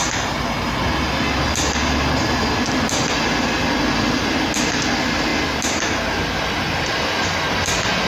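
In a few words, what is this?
light controller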